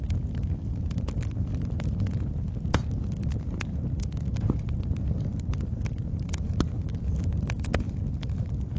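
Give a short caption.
Wood fire crackling and popping over a steady low rumble.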